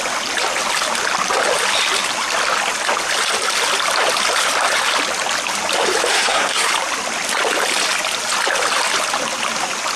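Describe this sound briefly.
Shallow rocky stream running.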